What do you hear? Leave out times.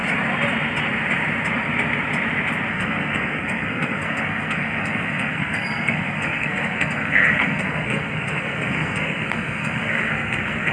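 Steady running noise inside a bus cabin.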